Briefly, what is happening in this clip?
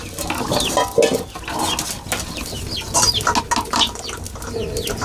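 A metal ladle clinking and scraping in a metal cooking pot while stirring, with sharp clanks of metal cookware.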